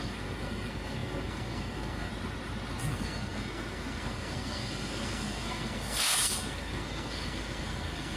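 Truck engine idling steadily, heard from inside the cab. About six seconds in comes one short, loud hiss of air from the truck's air brake system.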